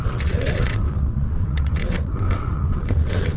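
Fishing reel being cranked in short bursts, its gears whirring, while a hooked jack crevalle is reeled in.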